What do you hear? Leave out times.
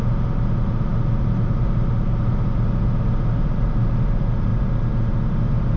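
Semi truck's diesel engine droning steadily under tyre and road noise, heard from inside the cab while cruising on the highway.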